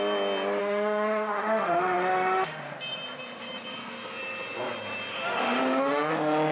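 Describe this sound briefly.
Rally car engines at full throttle, the pitch climbing and dropping with each gear change and lift.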